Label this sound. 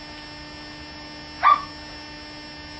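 dog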